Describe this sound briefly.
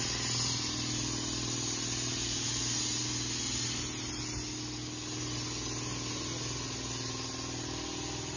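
A steady motor hum under a constant hiss.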